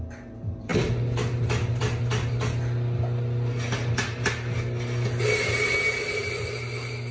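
Espresso machine at work: a steady pump hum starts abruptly about a second in, with repeated knocks and clicks of the portafilter and metal parts at the group head. A hiss with a faint whistle joins about five and a half seconds in.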